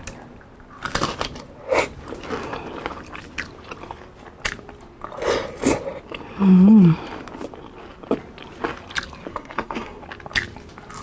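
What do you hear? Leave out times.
Close-up eating sounds: crisp bites and crunchy chewing of deep-fried street food.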